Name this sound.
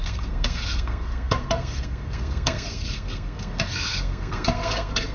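ladle scraping pot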